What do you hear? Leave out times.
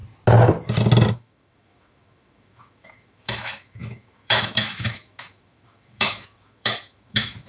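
A utensil scrapes and clinks against the cake plate and bowl in short, irregular strokes as cream is spread over a cake layer.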